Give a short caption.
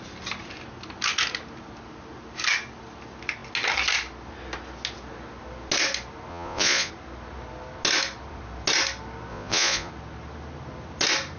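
Short-stroked KWA ATP gas blowback airsoft pistol firing.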